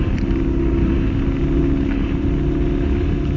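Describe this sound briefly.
A RIB's engine running under way.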